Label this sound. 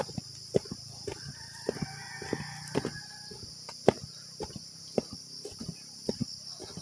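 footsteps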